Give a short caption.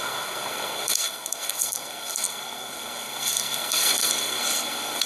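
Small folding multi-tool being handled.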